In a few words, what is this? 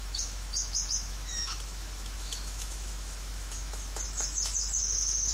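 bird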